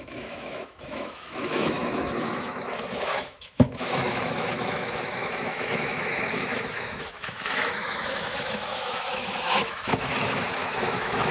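Snow shovels scraping heavy, wet snow that sticks to a concrete driveway, a long continuous scrape. A sharp knock comes about three and a half seconds in, and another about nine and a half seconds in.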